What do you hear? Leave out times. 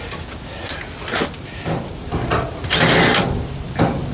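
Tool-handling sounds as a cordless drill is picked up: scattered sharp clicks and knocks.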